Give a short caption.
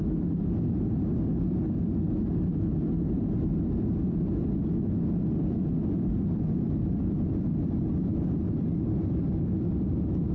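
Jet airliner engines at takeoff thrust, heard from inside the passenger cabin as the plane lifts off and climbs: a loud, steady, deep rush of noise.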